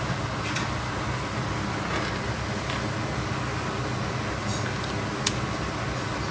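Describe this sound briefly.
A steady low hum, with a few light clinks of a metal spoon against the cooking pot as spices are stirred into the boiling fish broth.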